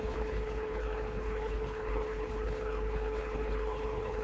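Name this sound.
oil pump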